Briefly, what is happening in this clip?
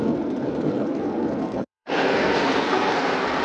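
Steady road and engine noise heard inside a moving car.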